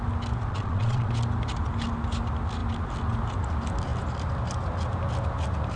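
Knife blade scraping birch bark into fine tinder shavings: a quick series of short, crisp scrapes, about three a second, over a steady low rumble.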